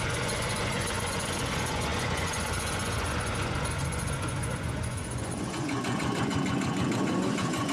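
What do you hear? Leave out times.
Vintage engines running in turn.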